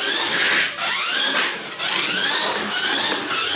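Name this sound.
RC car motor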